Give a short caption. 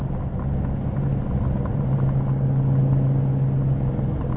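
Honda Gold Wing GL1500 flat-six engine running steadily at highway cruising speed, a low even drone over wind and road rumble.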